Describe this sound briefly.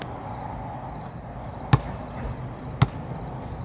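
A basketball bouncing on a concrete court.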